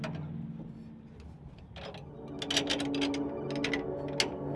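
Metal clinks and clicks of a U-bolt and sway bar mounting bracket being fitted around a truck's rear axle tube. The clicks come in a quick cluster starting about two seconds in.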